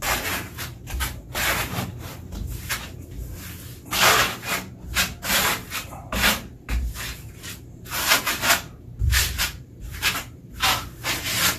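Hand trowel spreading microcement base coat over a wall, scraping across the surface in quick repeated strokes, a couple a second.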